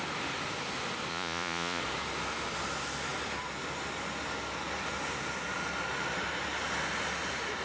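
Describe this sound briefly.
Airbus A320's CFM56 turbofan engines running at taxi idle: a steady jet rumble and hiss.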